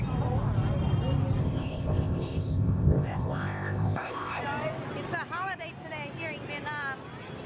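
Dense motorbike and scooter traffic running at a crowded intersection, a steady engine rumble with people's voices over it. A little past halfway the rumble drops away suddenly and nearby voices come to the fore.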